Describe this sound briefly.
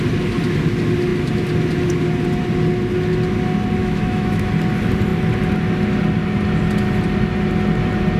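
Claas Jaguar 970 self-propelled forage harvester at work chopping silage maize: a steady engine and machinery drone with a held tone.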